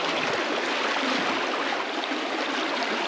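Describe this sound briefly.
Shallow stream running fast over rocks and around stone stepping stones: a steady rushing, babbling water sound.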